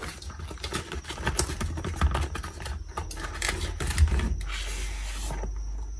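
Small cardboard product box being handled and its top flap pried open: a quick, irregular run of small clicks, taps and rustles that stops about five and a half seconds in, with a low steady hum underneath in the last couple of seconds.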